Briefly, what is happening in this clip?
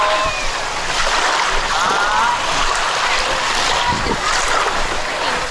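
Surf washing on a sandy beach, a steady rushing noise, with a couple of brief voices over it.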